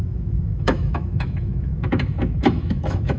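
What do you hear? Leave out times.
Irregular sharp metallic clicks of a socket ratchet worked in short strokes on the 10 mm bolts holding a side-view mirror, over a steady low hum.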